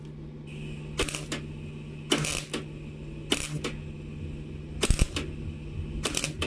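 MIG welder striking in short bursts, five quick crackling tack welds about a second apart, as small dots are laid on a thin steel car body panel. A steady low hum runs underneath.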